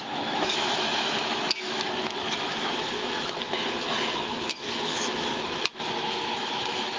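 Prawn curry cooking in a metal wok: a steady sizzle and bubble of the sauce, broken off sharply three times.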